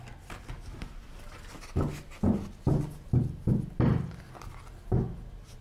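Tarot cards being shuffled by hand, a light rustle of cards sliding together, with a run of about seven short knocks in the middle as the deck is squared up on the table.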